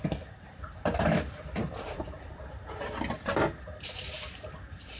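Pot of chicken broth bubbling at the boil just after egg noodles go in. A few short knocks and scrapes come as a plastic spatula stirs the noodles under, the sharpest a little before three and a half seconds in.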